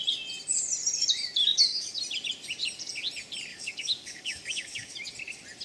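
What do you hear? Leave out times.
Woodland dawn chorus.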